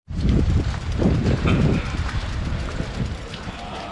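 City street noise: a low, uneven rumble of traffic and air on the microphone, loudest in the first two seconds and then easing, with faint voices in the background.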